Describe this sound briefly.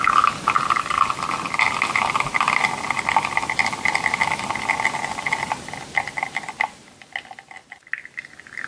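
Espresso pouring from a bottomless portafilter on a La Marzocco Linea Mini into a ceramic cup: a thin, crackling trickle.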